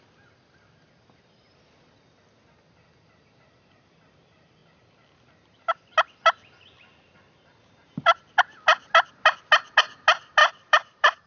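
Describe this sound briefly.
Wild turkey yelps.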